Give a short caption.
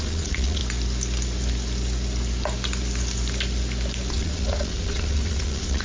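Diced Vienna sausages frying in oil in a nonstick pan: a steady faint sizzle with scattered pops and crackles.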